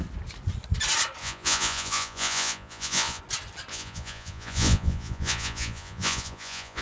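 Footsteps climbing steel stairs, with shoe soles scraping on the gritty treads at each step in an uneven rhythm of about two a second, and dull thuds underneath.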